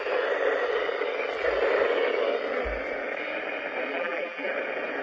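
Weather radio speaker playing the NOAA Weather Radio broadcast as a steady hiss of static, the sound confined to a narrow middle band like a small speaker's.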